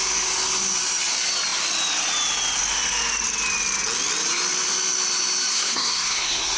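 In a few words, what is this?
circular saw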